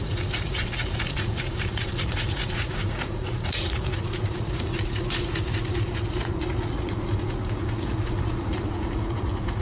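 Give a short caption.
Shaving brush whipping shaving foam in a small stainless steel bowl.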